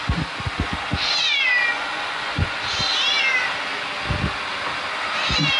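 A cat meows three times, each call high and falling in pitch, over the steady whir of a running robot vacuum. A few low knocks come in the first second.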